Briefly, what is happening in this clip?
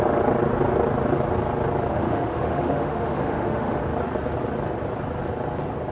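A train passing.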